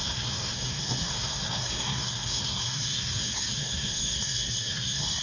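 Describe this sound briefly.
A steady, high-pitched shrill drone of forest insects such as cicadas, unbroken throughout, with a low rumble underneath.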